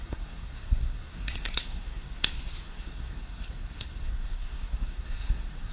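A few sharp clicks over a steady low rumble: a quick run of about four clicks near one and a half seconds in, one louder click shortly after, and two fainter ticks a little later.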